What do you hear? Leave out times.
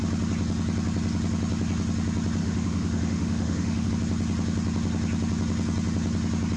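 A steady low motor hum that holds one level and pitch throughout, with no rise or fall.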